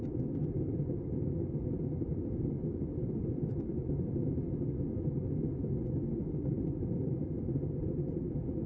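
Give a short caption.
Steady engine and airflow noise inside a jet airliner's cabin in flight.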